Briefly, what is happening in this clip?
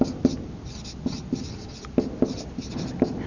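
Handwriting on a board: a run of short, irregular pen strokes and taps.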